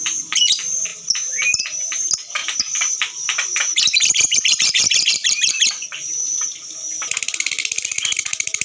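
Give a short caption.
Caged Fischer's lovebirds singing the long, rapid, high-pitched chattering trill that keepers call ngekek.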